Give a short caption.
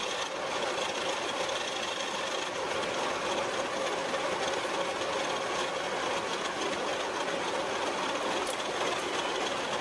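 Metal lathe turning a forged steel ring: steady machine-shop cutting noise with a few held tones.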